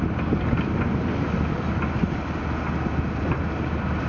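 Caterpillar 320B hydraulic excavator's diesel engine running steadily while the boom and bucket are worked.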